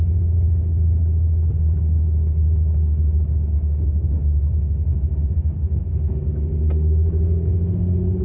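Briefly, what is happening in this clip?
Lamborghini Espada's V12 engine heard from inside the cabin while driving.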